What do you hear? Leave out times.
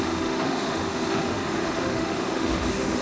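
Pipe-end bevelling machine running on a line pipe: a steady mechanical noise with a faint hum.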